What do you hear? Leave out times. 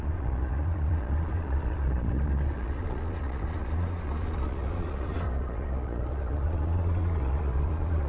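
Small cable-operated power shovel's engine running steadily while the machine digs, swings and dumps.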